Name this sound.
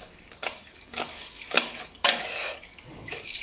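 knife chopping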